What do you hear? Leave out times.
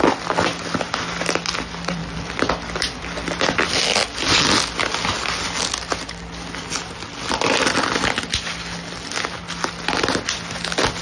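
Plastic bubble wrap crinkling and rustling as it is slit with a small cutter and pulled apart by hand, with irregular sharp crackles throughout.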